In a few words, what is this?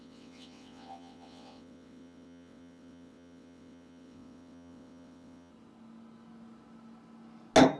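burp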